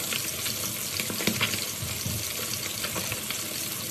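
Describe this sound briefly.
Small whole fish deep-frying in hot oil in a pan: a steady sizzle with scattered crackling pops.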